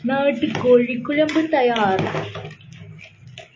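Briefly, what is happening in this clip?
A person talking.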